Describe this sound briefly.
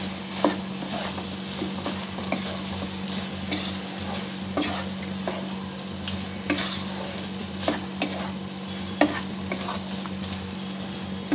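A spatula stirring taro stolons and shrimp in a wok over a soft sizzle, with frequent irregular scrapes and clicks against the pan as the mustard paste is mixed through.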